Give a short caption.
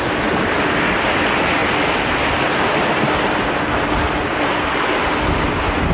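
Choppy bay water washing and splashing against shoreline boulders, a steady rush of surf, with wind buffeting the microphone in low rumbles. A faint steady hum sits underneath.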